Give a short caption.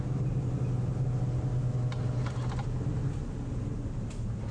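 Steady low hum of a bulk carrier's engine and machinery, heard from on board.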